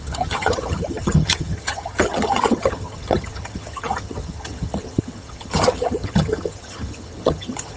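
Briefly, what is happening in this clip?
Water slapping and splashing against the hull of a drifting boat, with scattered sharp knocks and clicks.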